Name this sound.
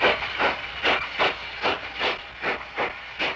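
steam locomotive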